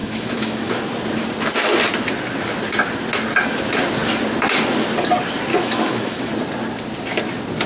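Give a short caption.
Irregular small metal clicks and taps as Allen keys and screws are picked up and worked on a 3D printer's frame during assembly.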